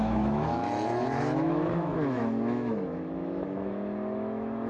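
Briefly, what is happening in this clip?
Alfa Romeo Giulia Quadrifoglio twin-turbo V6 with a Ragazzon exhaust and a BMW M3 F80 Competition revving side by side on a drag-strip start line.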